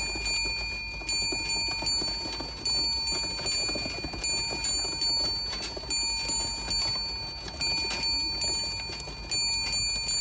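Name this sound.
bell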